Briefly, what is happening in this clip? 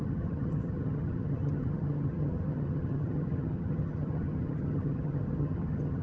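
Boeing 737 MAX 8 in flight, heard from inside the cabin: the steady, deep rumble of its CFM LEAP-1B jet engines and the rush of air over the fuselage, with a constant mid-pitched hum running through it.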